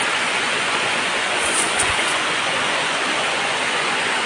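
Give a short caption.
Steady rush of a waterfall: an even wash of falling-water noise that holds at one level throughout.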